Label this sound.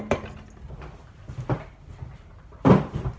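liquid pouring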